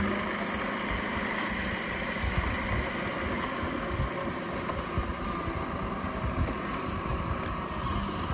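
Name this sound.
bulldozer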